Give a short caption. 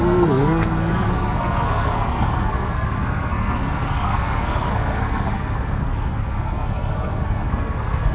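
Steady low road and engine rumble heard inside a car's cabin while it creeps along in slow highway traffic, swelling a few times as traffic moves around it.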